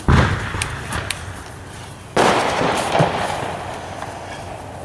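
Three sharp knocks or bangs: one near the start, another about two and a half seconds in, and a smaller one shortly after.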